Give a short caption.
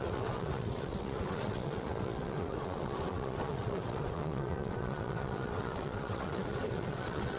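Steady rush of airflow buffeting a camera microphone mounted on a hang glider in flight, with faint short whistling tones that come and go.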